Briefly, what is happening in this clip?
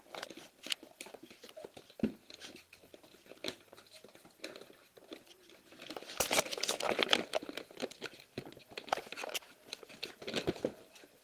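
Siberian husky puppies at play, crinkling and tearing paper with scattered sharp clicks and taps; the rustling swells in a few longer stretches and dies back between them.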